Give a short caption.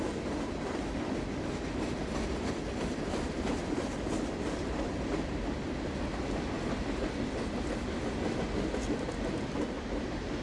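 Freight train cars rolling past: a steady rumble of steel wheels on rail, with clicking as the wheels cross rail joints.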